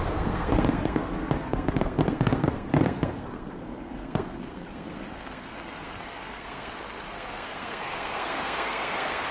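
Sanshakudama (three-foot) firework shell just after its burst: a rolling string of loud cracks and booms for about three seconds, one more crack around four seconds in, then a rushing noise that slowly swells toward the end and eases off.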